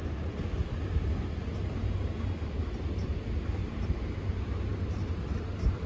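Electric blower fans of many Halloween inflatables running together, a steady low hum. One short low thump about five and a half seconds in.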